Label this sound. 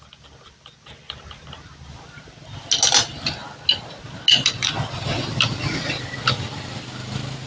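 metal tools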